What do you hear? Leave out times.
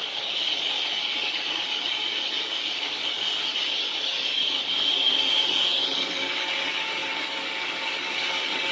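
Inline-six engine idling smoothly on its first run after a new cut-ring head gasket was fitted.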